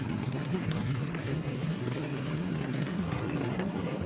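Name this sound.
forest fire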